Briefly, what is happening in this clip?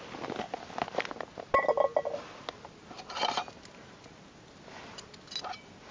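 Metal camp cookware being unpacked and handled: a compact pot, its lid and a gas stove clink and clatter against each other and the rock in about six separate bursts.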